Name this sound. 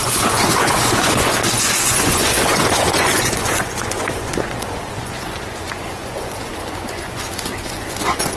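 footsteps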